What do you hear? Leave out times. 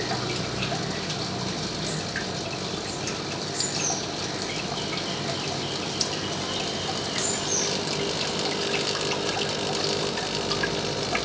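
Aquarium aeration and filter water flow: a steady bubbling, trickling water sound with scattered small pops and ticks.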